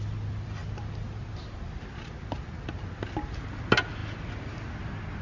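Epoxy spreader scraping and tapping against sheet metal while mixing and spreading JB Weld: scattered light clicks, with one sharper knock about three and a half seconds in, over a steady low hum.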